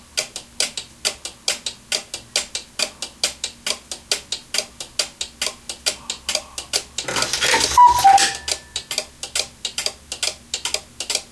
The sound of two antique cuckoo clocks taken on Tascam DR-05 by me.
grandfather-clock, tick, time, clock, cuckoo, ticking, tick-tock